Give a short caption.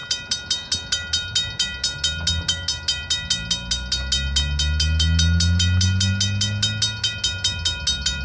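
A Griswold/RACO mechanical crossing bell strikes rapidly and evenly throughout. Under it.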